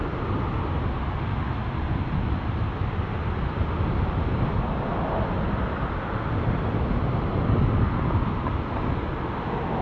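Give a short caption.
Steady rushing of a creek's whitewater rapids in flood, the muddy water running high.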